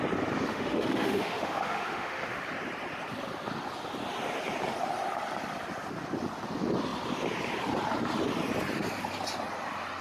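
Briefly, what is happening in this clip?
Road traffic: cars driving past one after another on a multi-lane street, each pass swelling and fading away with a falling pitch of tyre and engine noise.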